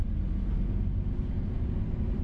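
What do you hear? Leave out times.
Scania OmniCity N230UD double-decker bus's five-cylinder diesel engine running as the bus drives along, heard from inside the passenger cabin as a steady low drone mixed with road noise.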